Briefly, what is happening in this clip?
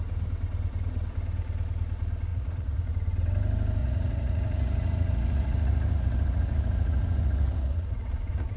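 Motorcycle engine running at low road speed.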